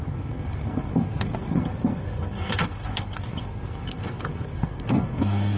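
Handling noises inside a light aircraft's cabin: scattered clicks, knocks and rustling over a low background rumble, with the sharpest knock near the end. In the last half second a steady low hum sets in.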